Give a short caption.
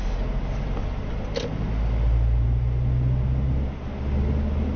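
Car driving, heard from inside the cabin: a steady low engine hum with road noise.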